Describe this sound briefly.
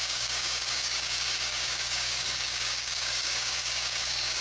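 Beef frying in a skillet with a steady sizzle, stirred as it cooks in the juice it has released.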